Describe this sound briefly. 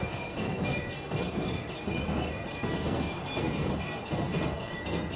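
Train passing over a level crossing, its wheels clattering in a rhythmic beat.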